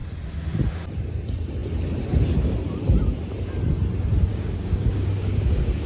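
Wind buffeting the microphone at the beach: a low, gusty rumble that rises and falls, with a few dull thumps.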